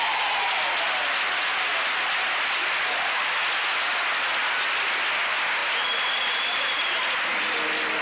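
Audience applauding, steady and loud, with voices calling out in the crowd.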